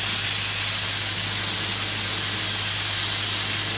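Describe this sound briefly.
Bead-blasting nozzle firing blast media on compressed air against pool waterline tile: a steady hiss that does not let up, stripping calcium and dirt buildup from the tile.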